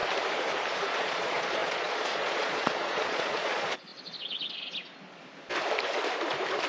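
Shallow stream rushing steadily, with occasional sharp crackles from a wood campfire. About three and a half seconds in, the water noise drops out for nearly two seconds to a quieter stretch where a small bird gives a quick run of high chirps.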